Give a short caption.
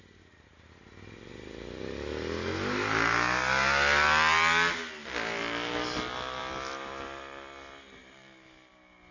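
Honda Varadero 125's V-twin engine through an aftermarket Viper exhaust, riding by and accelerating through the gears, its pitch climbing and dropping back at each shift.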